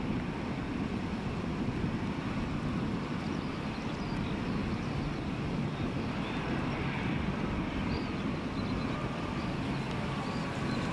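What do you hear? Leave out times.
Jet airliner engines running at low power as the plane taxis, a steady low rumble.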